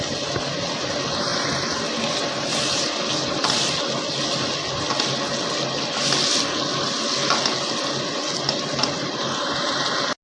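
Chicken and puréed tomato sizzling and bubbling in a hot pan of oil as they are stir-fried, the tomatoes starting to give off their water. A steady low hum runs underneath.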